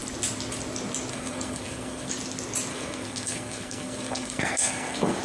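Kittens eating wet cat food: quick, wet smacking and chewing clicks scattered throughout, over a steady low hum. A louder click and a brief falling sound come about four and a half seconds in.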